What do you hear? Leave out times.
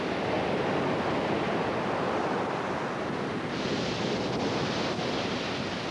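Heavy ocean surf: waves breaking and churning continuously, with wind.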